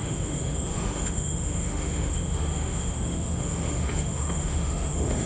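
Crickets trilling steadily at night, a continuous high-pitched drone, over a low steady rumble.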